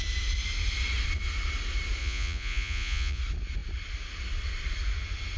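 Jet airliner engines running, with a thin whine that rises slightly over the first few seconds, under heavy wind buffeting on the microphone.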